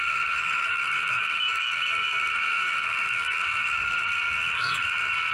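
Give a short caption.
Brushless motors of a Skystars Angela145 cinewhoop quadcopter idling after arming, a steady high whine.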